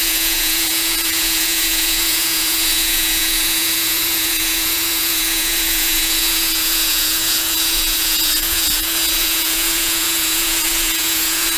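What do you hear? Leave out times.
Electric drill spinning a fine abrasive disc from a 3M headlight restoration kit against a plastic motorcycle windscreen, at the stage of buffing out the deeper scratches left by the coarser first pad.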